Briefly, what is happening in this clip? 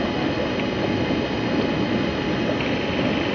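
Steady rushing noise of wind and water on open, choppy water.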